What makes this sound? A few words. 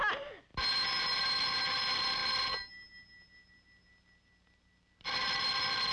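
telephone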